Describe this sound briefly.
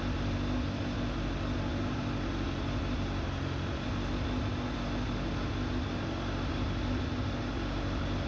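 Suzuki GSF600 Bandit's inline-four engine idling steadily at a low idle. The owner suspects a vacuum leak at one of the carburetor intake boots and takes the idle mixture screws to be set too rich.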